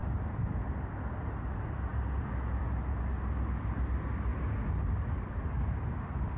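Steady, even roar of outdoor airport ambience, mostly distant jet and vehicle noise, with an uneven low rumble underneath.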